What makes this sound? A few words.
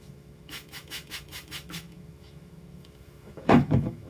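object handling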